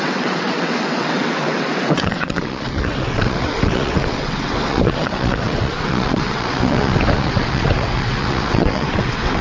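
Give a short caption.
Mountain stream rushing over boulders in small rapids, a steady noise of running water.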